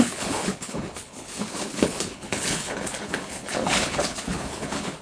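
Packing tape on a cardboard shipping box being cut and the flaps pulled open: a steady run of scraping, tearing and rustling of cardboard.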